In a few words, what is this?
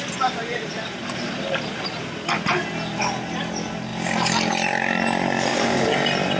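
vehicle engine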